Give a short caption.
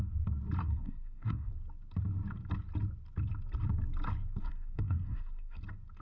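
Kayak paddling with a double-bladed paddle, picked up by a chest-strapped camera.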